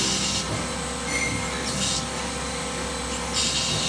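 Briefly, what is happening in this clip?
Hardinge Conquest T-42 CNC turning center running a part program.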